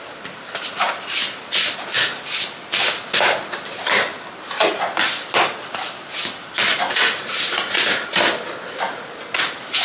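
An oracle card deck being shuffled by hand: short, irregular strokes of the cards, about two a second.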